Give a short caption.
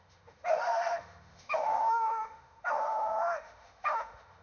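A beagle baying on a rabbit's trail: about ten loud bays, some long and drawn out, others short and chopped, with a short pause before the last three.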